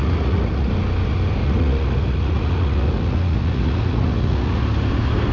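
Motorcycle engine running steadily while cruising at road speed, under the rush of wind on a helmet-mounted camera's microphone.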